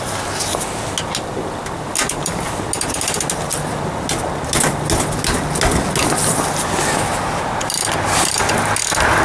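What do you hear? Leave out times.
Hand ratchet clicking as a socket on an extension is worked back and forth to unscrew a delivery valve holder on a Bosch P-7100 diesel injection pump.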